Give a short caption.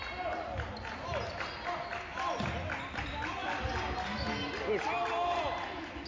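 Indoor basketball game: the ball being dribbled and bounced on the hardwood court, with sneakers squeaking as players run and cut, over chatter from spectators.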